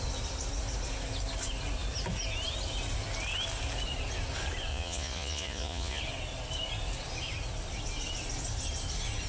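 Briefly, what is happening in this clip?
Several small birds chirping and calling over a steady low rumble of outdoor background noise.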